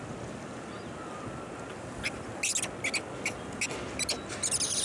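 Steady wind-and-sea ambience, then from about two seconds in a run of short, shrill, high-pitched animal calls, coming more often toward the end.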